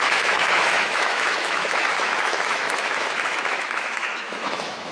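Audience applauding, the clapping fading steadily and dying away near the end.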